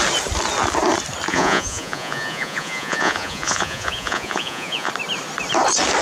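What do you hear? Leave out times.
Outdoor field ambience: faint, short, high chirps repeating on and off, with several bursts of rustling or handling noise and a few light clicks.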